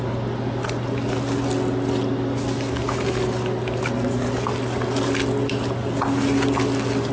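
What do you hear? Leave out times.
Fried fish pieces being tossed by hand in sauce in a glass mixing bowl: wet squishing and liquid sounds with scattered light clicks of fish against the glass, over a steady low hum.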